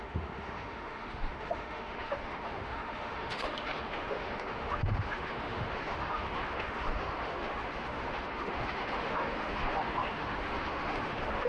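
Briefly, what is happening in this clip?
Steady rush of flowing river water.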